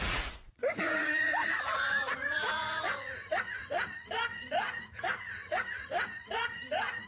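A short, loud burst of noise, then hearty human laughter: rising and falling "ha-ha" strokes, settling into a regular beat of about two a second, that stop abruptly near the end.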